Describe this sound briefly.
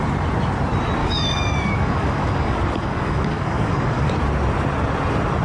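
Kittens meowing on their first time outdoors, which they do not like.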